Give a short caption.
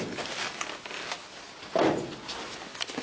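Footsteps on a debris-strewn floor: irregular clicks and scuffs.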